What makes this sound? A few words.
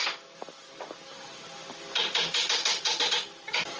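drill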